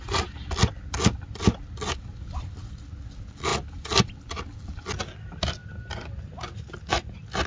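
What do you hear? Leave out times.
Cleaver chopping fresh parsley on a wooden cutting board.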